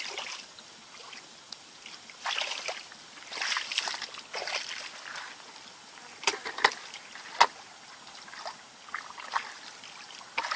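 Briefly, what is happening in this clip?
Hands groping and splashing in shallow muddy water in irregular bursts.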